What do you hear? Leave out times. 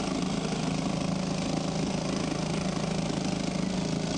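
1956 Riptide Fisherman two-stroke outboard motor running steadily in a test barrel of water.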